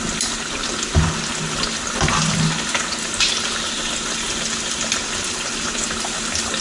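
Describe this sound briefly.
Coconut-breaded shrimp frying in hot oil in a pan: a steady sizzle and crackle, with a few sharp clicks as metal tongs turn the shrimp and lift them out.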